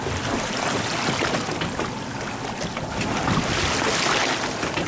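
Wind buffeting the microphone over choppy open water, with irregular small slaps and splashes of water.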